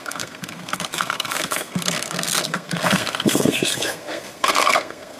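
Small cardboard puzzle-cube box being handled and torn open: scattered crinkling, scraping and tearing with light clicks, and a louder rustle near the end.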